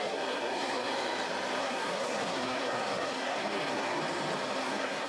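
Radio-controlled model tipper truck driving over sand, its electric drive and gearbox running with a steady, even mechanical whirr.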